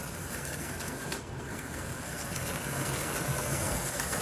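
HO-scale Athearn blue box SD40T-2 model locomotive running along the track: the steady whir of its old flywheel-equipped motor and gears, running a little jerkily after years unused.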